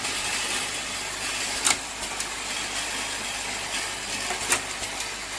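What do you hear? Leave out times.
Automatic spray bottle filling and capping machine running with a steady hum.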